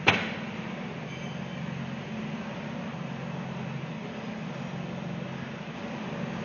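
Steady machine hum with a sharp click about a third of a second in.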